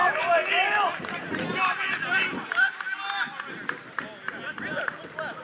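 Several indistinct voices of rugby players shouting and calling to each other on the field during play, overlapping, with many short clicks mixed in.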